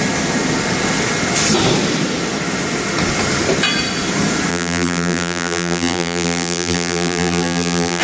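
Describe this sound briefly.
Automatic hot ring forging line running: a forging press and its transfer gear work red-hot ring blanks, giving a dense, steady industrial clatter.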